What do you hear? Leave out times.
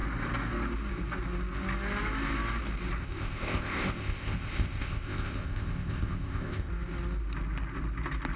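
Lancia Delta Integrale's turbocharged 2.0-litre four-cylinder engine under hard acceleration, its pitch climbing and dropping again and again through gear changes and corners, with a constant deep rumble underneath.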